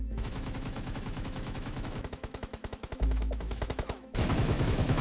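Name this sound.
gunfire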